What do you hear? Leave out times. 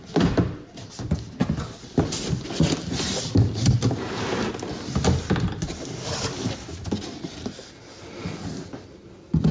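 A large cardboard box being opened by hand: packing tape worked loose and cardboard flaps rubbed, bent and pulled open.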